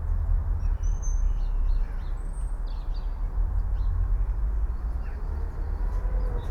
Plymouth, UK - Near playground, Kinterbury Creek